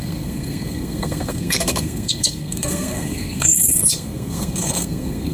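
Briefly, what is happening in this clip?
Baby monkey giving a few short, high-pitched squeaks.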